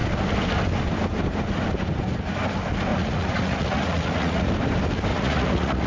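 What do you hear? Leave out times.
Fabtec portable belt feeder with an auto grizzly running steadily: a constant low mechanical drone from its drive. Wind buffets the microphone.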